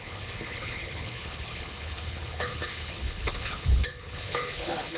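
An onion, tomato and spice masala sizzling in a pan while it is stirred, with a few sharp clicks of the spoon against the pan and a thump about four seconds in.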